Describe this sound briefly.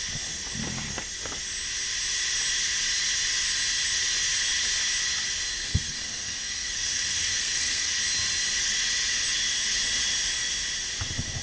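Small bench belt sander running with a steady hiss as a piece of olive burl is pressed against the belt, the sanding noise swelling and easing as the pressure changes.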